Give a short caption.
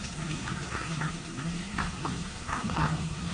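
A cat licking and lapping wet food from a spoon: a run of small, irregular wet clicks and smacks over a steady low hum.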